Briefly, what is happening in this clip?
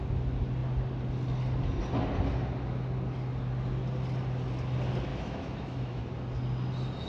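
Heavy demolition machinery's diesel engine running steadily at a low hum, with a few louder rough swells of noise.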